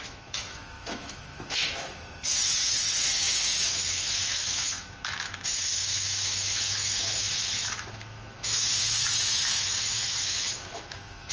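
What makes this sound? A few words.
spray paint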